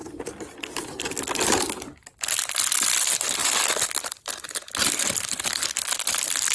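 A black foil blind bag being crinkled in the hands and torn open. Softer rustling in the first two seconds, then loud crinkling in stretches with short pauses.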